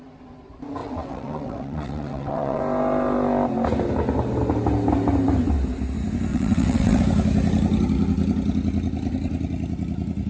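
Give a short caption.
Several sport motorcycles accelerating out of a bend, their engine notes climbing and falling with each gear.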